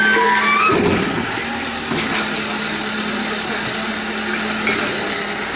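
A vehicle engine idling with a steady low hum under scattered street voices. A brief louder sound comes about a second in, and there are a few light clicks.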